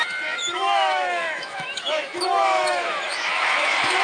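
Basketball dribbled on a hardwood court, with sneakers squeaking on the floor in long, falling squeals.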